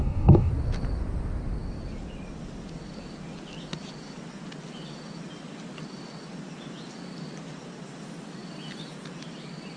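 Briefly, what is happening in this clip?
A flat hand-held stone knocking on a woven bark sandal.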